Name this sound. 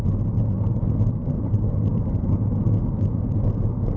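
road noise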